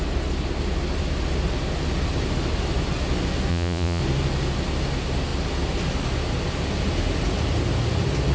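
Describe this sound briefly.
City transit bus engine and drivetrain heard from inside the cabin.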